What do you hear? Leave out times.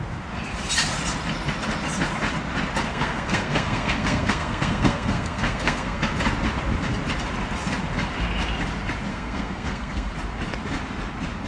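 Vienna U-Bahn train running past, its wheels clicking over rail joints in a quick, uneven series over a steady low rumble.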